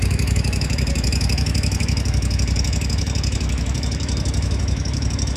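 An engine idling steadily, a low, even rumble with a fast, regular pulse.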